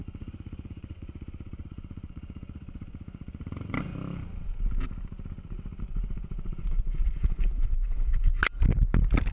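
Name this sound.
ATV engine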